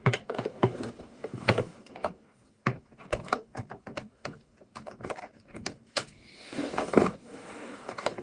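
Irregular clicks and knocks of treadmill parts being handled during assembly, with a brief scraping rustle about six and a half seconds in.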